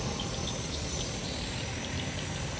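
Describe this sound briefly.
Steady rotor hum of a DJI Agras T40 agricultural spray drone flying low over a field while spraying, with faint, short high insect chirps over it.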